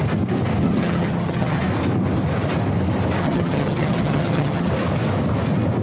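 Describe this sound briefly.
Earthquake simulator recreating a magnitude 7.3 quake with intense vertical shaking: a loud, steady rumble with dense rattling and clattering.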